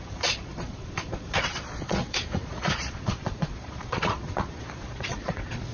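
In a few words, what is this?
clicks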